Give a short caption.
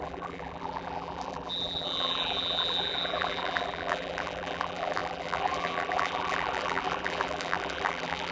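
Spectators shouting and cheering at a youth football game.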